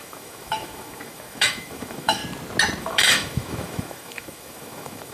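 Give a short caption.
Metal spoons clinking and scraping against china dinner plates and serving dishes during a meal: a scattered series of sharp clinks at irregular intervals, some ringing briefly.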